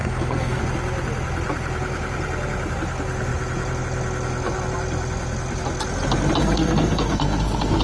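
Cat crawler dozer's diesel engine running steadily; about six seconds in it gets louder and the steel tracks set up a quick rattling clank as the machine moves off.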